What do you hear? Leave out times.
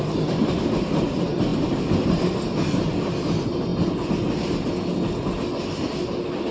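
New York City #6 subway train heard from inside the car while running: a steady rumble of wheels on rail with a faint steady hum, growing gradually quieter across the stretch.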